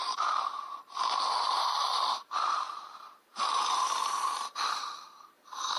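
Snoring: about three cycles, each a loud, rasping in-breath followed by a softer out-breath that fades away.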